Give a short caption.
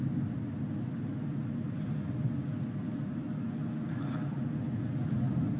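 Kawasaki C-2 military transport's twin General Electric CF6 turbofan engines in a low display pass.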